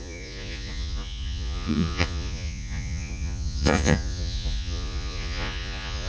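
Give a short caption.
Sharp handling knocks and clicks from a stainless steel pet food bowl held close to the microphone.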